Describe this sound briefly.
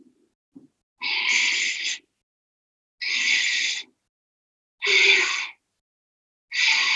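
A person breathing deliberately and audibly.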